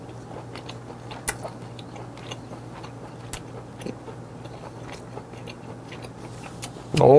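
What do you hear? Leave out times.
A person chewing a mouthful of steamed king crab meat with the mouth closed, faint small wet clicks from the mouth.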